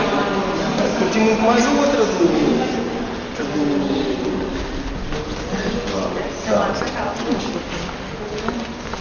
Nossa Senhora do Pópulo, Portugal - Soundwalk from Ep1 to Ep2
Recorded with a ZoomH4N. Sound-walking from Ep1 - 20 to Ep2 Parking Lot. Some wind.